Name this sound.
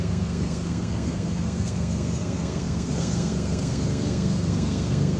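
rumble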